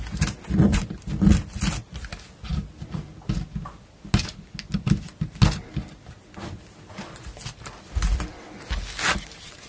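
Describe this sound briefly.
Frets on a taped-off maple guitar fingerboard being worked by hand: a rapid, irregular run of short scratchy rubbing strokes and small clicks, as in fret polishing.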